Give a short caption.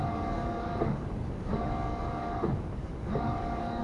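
Car windscreen wipers sweeping over glass wet from the washer spray, with a steady whine during each pass.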